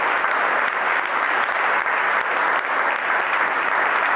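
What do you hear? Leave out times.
Audience applauding, steady and unbroken throughout.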